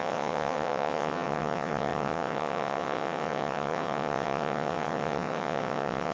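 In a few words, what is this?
helicopter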